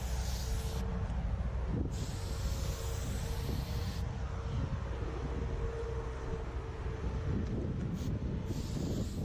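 Aerosol spray-paint can hissing in several bursts of one to two seconds, starting and stopping sharply as paint is laid on a wall, over a steady low rumble of wind on the microphone.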